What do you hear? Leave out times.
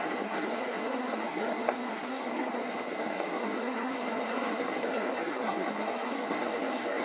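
Suzuki V-Strom 650's V-twin engine running steadily at cruising speed on a gravel road, mixed with a steady rush of wind and tyre noise and a thin steady whine.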